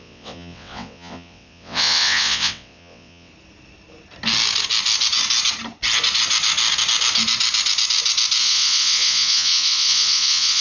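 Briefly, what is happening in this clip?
Female common iora (sirtu) giving harsh, rasping 'konslet' calls: scattered short clicks and chips.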